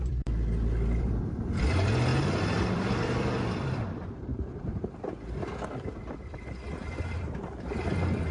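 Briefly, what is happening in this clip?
Chevy K20 plow truck's 350 V8 running under load, heard from inside the cab, as the truck drives its plow blade into a snowbank.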